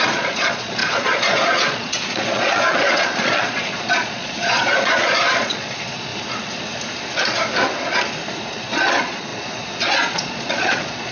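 Metal wire whisk stirring a cream sauce in a nonstick skillet, the wires scraping and tapping around the pan. Quick continuous whisking for the first half, then a handful of separate strokes.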